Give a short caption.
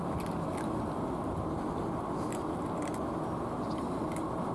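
Several cats eating dry cat food: short crisp crunches scattered throughout, over a steady low rumble of background noise.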